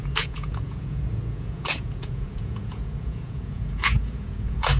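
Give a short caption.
Irregular sharp plastic clicks and taps from an electric pepper grinder being handled, its clear grinding chamber twisted in the hand. The motor does not run, which the owner puts down to weak batteries.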